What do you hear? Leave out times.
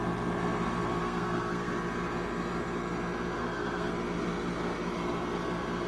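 Outdoor air conditioner condensing unit running, its compressor and condenser fan making a steady hum with a few faint clicks.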